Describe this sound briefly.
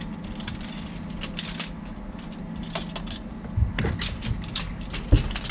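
Pencil or pen scratching on a makeshift notepad in short bursts of quick strokes, as a plan with dimensions is drawn and written, with a couple of light knocks and a faint steady hum underneath.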